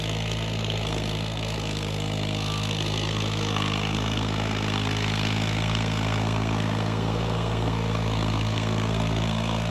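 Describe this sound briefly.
Massey Ferguson 240 tractor's three-cylinder diesel engine running steadily as it pulls a cultivator through a flooded field.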